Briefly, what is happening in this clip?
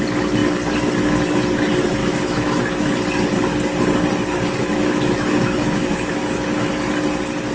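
Saltwater reef aquarium's pumps and powerheads running, a steady hum over the sound of circulating water.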